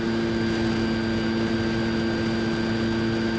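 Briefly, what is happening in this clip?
Skywalker X-8 flying wing's electric motor and pusher propeller at steady cruise, picked up by the onboard camera: an unchanging hum of several held tones over a constant rush of wind.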